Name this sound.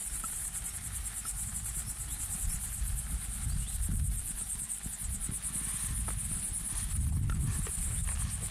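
insects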